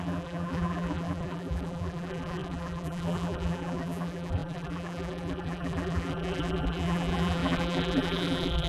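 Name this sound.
vehicle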